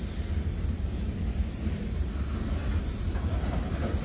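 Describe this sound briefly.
Freight cars of a mixed freight train rolling steadily past, with a continuous low rumble and the wheels clacking over rail joints.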